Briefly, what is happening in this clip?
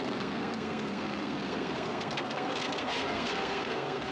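Rally car engine running hard under load, heard from inside the cabin, under heavy tyre and road noise with rain on the windscreen.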